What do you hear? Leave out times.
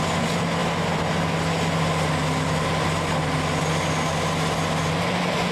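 Caterpillar 375 hydraulic excavator's V12 diesel running steadily under load as it digs and loads rock into a dump truck.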